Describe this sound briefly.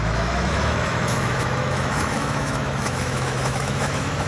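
Komatsu D31P bulldozer's diesel engine running under working load, rising and falling in level.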